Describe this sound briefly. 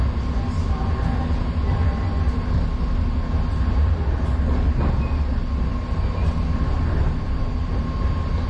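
A BART Fleet of the Future rapid-transit car running on the rails, heard from inside the car: a steady low rumble with a thin steady whine above it and a few scattered clicks.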